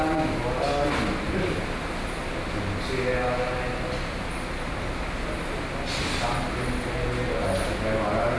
In the station lobby, small station